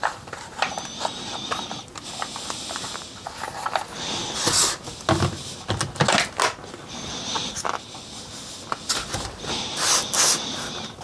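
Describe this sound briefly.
Hands handling a lithium-ion power-tool battery and its rubber protective cover: scattered plastic clicks, rubs and knocks.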